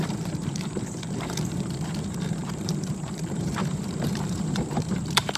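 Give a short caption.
Plastic wheels of a child's toy wagon rolling over a concrete sidewalk, with scattered irregular clicks and knocks.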